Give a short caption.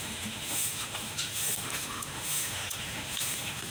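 Chickens clucking in the background, with a few sharp clicks and soft rustles as lettuce leaves and grilled intestine are handled by hand.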